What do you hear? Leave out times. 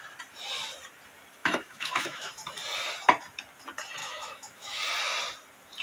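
Light handling of a clock's brass-rimmed bezel glass: scattered small clicks and taps at uneven intervals, with a few short bursts of rubbing, as if the glass is being wiped.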